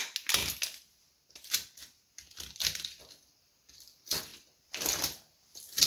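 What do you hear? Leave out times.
Small plastic model train cars cracking and crunching under a sneaker sole, pressed down again and again in short bursts of snapping plastic with brief pauses between.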